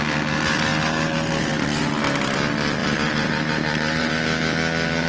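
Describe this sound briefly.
Several small motorcycle engines revved up and down again and again, their pitch rising and falling in overlapping sweeps, the deliberate noise-making of riders welcoming the New Year.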